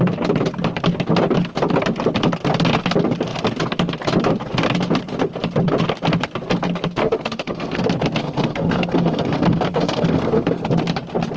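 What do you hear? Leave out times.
Hail falling: a dense, steady patter of hailstones striking, thick with sharp clicks that keep up without a break.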